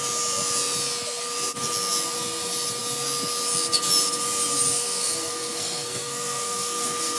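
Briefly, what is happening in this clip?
Dremel rotary tool whining at high speed as it works an ornate brass lamp part, its pitch wavering as it bears on the metal.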